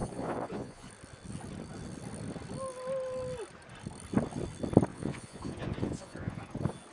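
Spinning reel being worked during a fight with a hooked redfish, its mechanism clicking and whirring under a freshly tightened drag, with a few knocks. A short steady tone is held for about a second a little over two seconds in.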